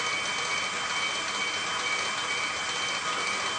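Electric bowl-lift stand mixer running with its paddle attachment, beating creamed butter and sugar as eggs are added. Its motor whine rises briefly as it comes up to speed at the start, then holds steady.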